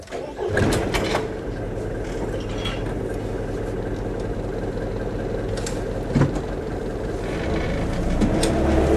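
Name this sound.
car engine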